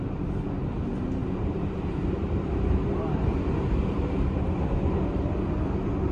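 R62A subway car heard from inside as the train pulls out and picks up speed into the tunnel: a steady rumble of wheels and motors with a few held tones, growing gradually louder.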